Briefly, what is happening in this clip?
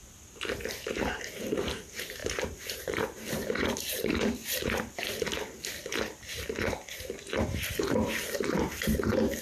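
English cream golden retriever licking and grooming his paw up close: a fast, continuous run of wet licking and nibbling sounds.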